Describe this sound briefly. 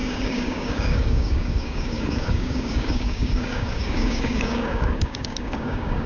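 Mountain bike riding fast down a dirt singletrack: a steady rumble of knobbly tyres, frame and wind on the microphone.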